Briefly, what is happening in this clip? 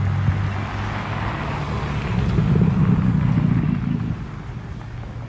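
Car engines going past at low speed, one after another.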